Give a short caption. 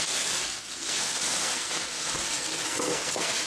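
Clear plastic bag wrapping crinkling and rustling as it is pulled off a chop saw, with a few knocks as the saw is lifted out of its cardboard box.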